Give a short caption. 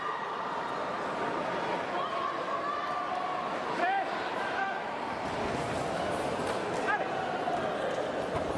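Fencing-hall ambience: a steady hubbub of many voices in a large hall, with a few short sharp knocks and squeaks scattered through it, from footwork and blades on the piste.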